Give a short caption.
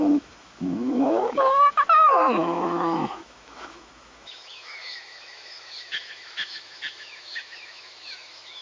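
Lion cubs calling.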